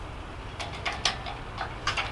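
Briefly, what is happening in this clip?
Hand-pumped hydraulic engine hoist being jacked up under a heavy cast-iron load.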